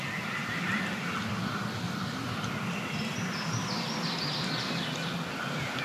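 Songbirds singing in spring hardwood woods, with short repeated phrases and a run of descending notes a few seconds in, over a steady low rumble.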